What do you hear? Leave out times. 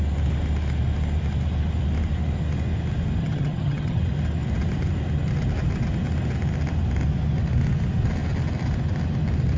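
Cabin noise of a Cessna 208 Caravan's Pratt & Whitney PT6A turboprop engine and propeller, heard from inside the cabin as the aircraft rolls along the airstrip. The noise is loud and steady and strongest in the low range.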